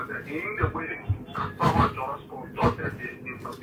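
A caller talking over the phone line, fainter than the studio voices and indistinct.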